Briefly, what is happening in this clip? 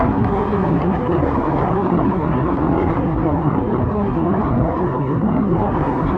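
Steady wind rushing over the microphone of a Triumph Daytona 675 rider at speed, with the bike's inline three-cylinder engine running under it. The wind noise is heavier because the helmet's chin curtain, which helps cut the wind, is missing.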